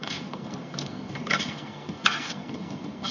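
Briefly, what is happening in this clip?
Metal fork and spoon clinking and scraping against a large aluminium tray as noodles are tossed and mixed, in irregular short clicks over a steady low hum.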